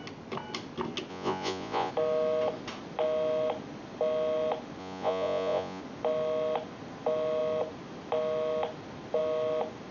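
Touch-tone keypad dialing a number as a quick run of short beeps, then a click and the busy signal: a low two-tone buzz pulsing on and off about once a second, the sign that the called line is busy.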